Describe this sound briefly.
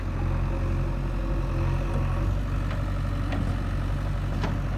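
JCB 3DX backhoe loader's diesel engine running steadily as the backhoe digs and clears brush, with scattered sharp clanks and knocks from the bucket and arm.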